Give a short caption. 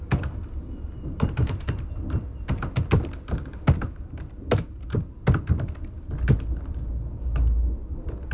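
Typing on a computer keyboard: a run of separate keystroke clicks at an uneven pace.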